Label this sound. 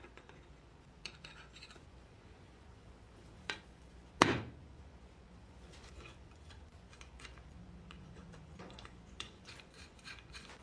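power drill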